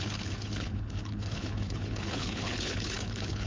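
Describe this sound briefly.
Plastic shopping bag crinkling and rustling in irregular handfuls as it is pulled open to unwrap a gift.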